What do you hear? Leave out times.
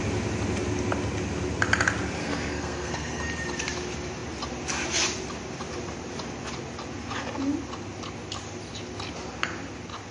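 Baby macaque sucking milk from a plastic feeding bottle: small, irregular clicks and smacks at the teat. A low rumble underneath fades away.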